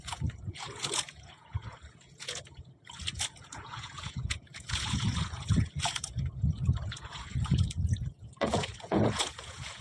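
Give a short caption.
Sea water sloshing and dripping, with many small irregular splashes.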